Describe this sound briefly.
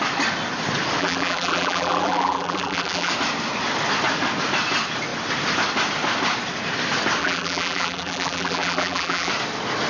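Class 56 diesel locomotive with its Ruston-Paxman V16 engine running as it passes.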